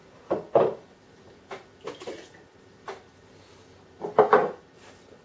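Drinking glasses being handled and set down on a wooden table: a handful of short clunks and knocks, the loudest about half a second in and a pair around four seconds in.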